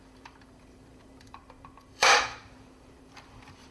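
Plastic tail fin of a 1984 G.I. Joe Cobra Rattler toy being pressed into place: a few faint clicks of plastic being handled, then one sharp snap a little past halfway as the piece seats.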